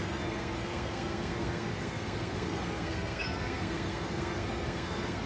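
Steady low hum and hiss of machine and room noise, with a faint held tone underneath.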